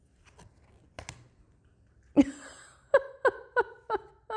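Tarot cards handled and slid in the hand, with a few light clicks and rustles. Then, about halfway through, a woman's voice makes a delighted run of short pitched sounds, like a chuckle, ending in a held "ooh".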